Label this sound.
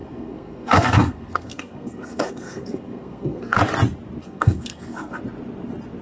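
knife cutting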